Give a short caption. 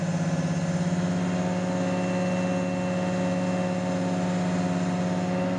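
Detroit Diesel engine of a 1978 P&H T300A hydraulic truck crane idling steadily.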